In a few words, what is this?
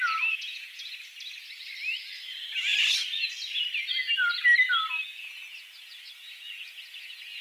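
golden oriole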